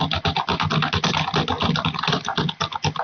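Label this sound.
keyboard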